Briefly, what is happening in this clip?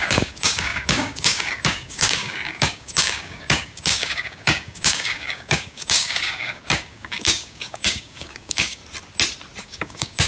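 Polymer banknotes crinkling and crackling as a cat noses and mouths through a pile of them.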